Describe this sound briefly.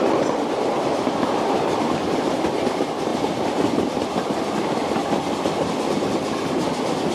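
Miniature live-steam ride-on train running along the track, heard from aboard one of its cars: a steady rolling noise of wheels on rail.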